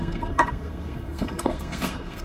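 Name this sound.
eating sounds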